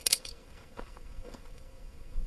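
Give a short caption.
Ruger Wrangler single-action .22 LR revolver firing Winchester 40-grain lead round-nose rounds: a string of sharp single shots.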